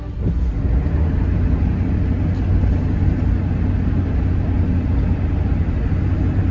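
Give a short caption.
A road vehicle driving, with steady engine and road rumble.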